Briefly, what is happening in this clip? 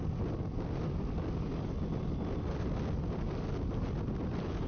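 Loud, steady wind buffeting on the microphone of a motorbike riding at speed, with the bike's running engine and road noise beneath it.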